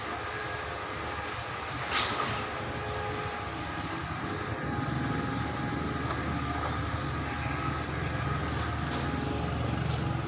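A motor running steadily with a fixed whine, with one sharp click about one and a half seconds in and a deeper rumble joining from about three and a half seconds in.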